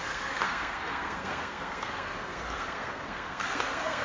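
Ice hockey game noise in a rink: a steady hiss of skates scraping the ice, with a sharp click about half a second in. The hiss grows louder near the end.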